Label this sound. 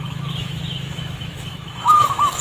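zebra dove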